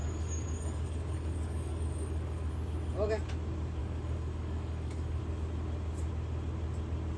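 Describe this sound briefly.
Diesel engine of a 1999 NovaBus RTS transit bus, heard from inside the cabin, idling with a steady low hum.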